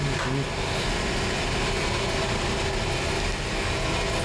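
Steady drone of running boiler-room machinery, with a light click about half a second in.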